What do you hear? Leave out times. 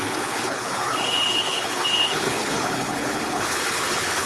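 Steady background din of traffic and surroundings.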